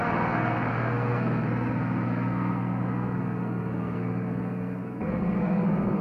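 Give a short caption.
Bedford truck engine pulling hard up a steep, winding hill road.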